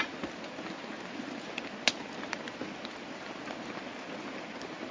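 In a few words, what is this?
wood splitting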